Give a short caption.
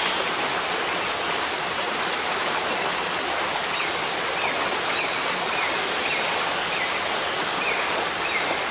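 Forest waterfall rushing steadily.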